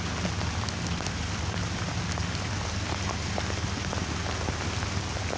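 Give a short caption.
Steady hiss of rain falling, with scattered sharp ticks of drops hitting close by.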